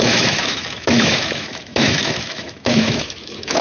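Five heavy strikes of a long-handled mattock into stony ground strewn with dry branches, about one a second, each a sharp crack followed by a short crunching, scattering rattle.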